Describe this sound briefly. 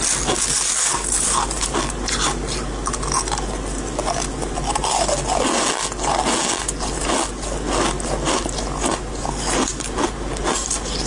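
Close-up chewing of freezer frost into a lapel microphone: a steady run of crisp crunches.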